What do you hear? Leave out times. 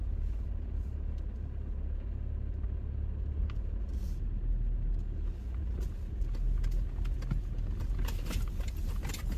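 Car rolling slowly along a dirt track, heard from inside the cabin: a steady low rumble of engine and tyres.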